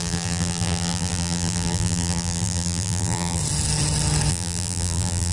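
Stick (arc) welding: the electrode burns in a steady crackling sizzle over a constant low hum.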